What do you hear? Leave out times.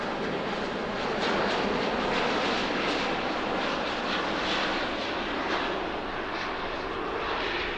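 Airbus A350-900 airliner on final approach with its landing gear down, its Rolls-Royce Trent XWB turbofans giving a steady jet rumble.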